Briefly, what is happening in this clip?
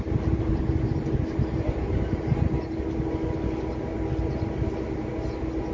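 Steady mechanical hum of a large ship's onboard machinery running: a low rumble under one constant mid-pitched tone.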